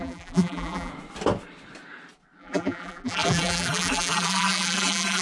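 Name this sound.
cordless drill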